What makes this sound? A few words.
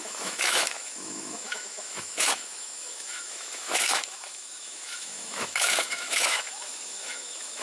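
wood knocking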